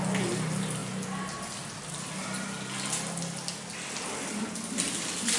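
Water running from a wall tap and splashing as a man washes his hands and arms for ablution (wudu), with a low steady hum under it that fades out about three and a half seconds in.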